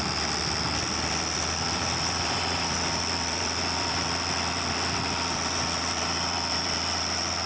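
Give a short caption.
Case International 956XL tractor's diesel engine working steadily under load while pulling a mounted plough, with a steady high whine over the engine note.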